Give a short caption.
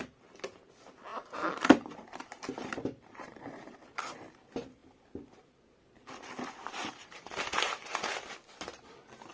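Perfume packaging being opened by hand: tearing, crinkling plastic wrap and cardboard rubbing, in irregular bursts broken by sharp clicks and knocks.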